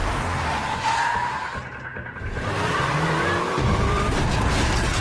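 Police cars skidding up with tires squealing over a low engine rumble, part of a film's car-chase sound mix. Squeals come in short sliding pitches, loudest at the start and again about three and a half seconds in.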